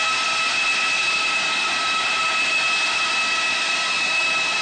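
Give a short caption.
Rolls-Royce RB211-524GT turbofan on a Boeing 747-400 running on a ground engine run at a steady power setting: a loud, even rush of air with a steady two-note whine over it, neither rising nor falling.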